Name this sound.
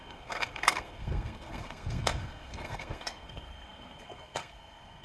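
footsteps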